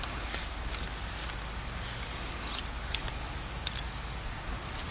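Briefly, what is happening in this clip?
Steady low outdoor rumble with scattered faint, short clicks throughout.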